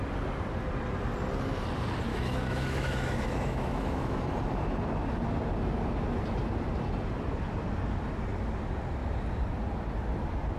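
Steady road traffic noise, swelling as a vehicle passes about one and a half to three and a half seconds in.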